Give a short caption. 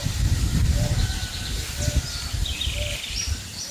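Outdoor ambience by a pond.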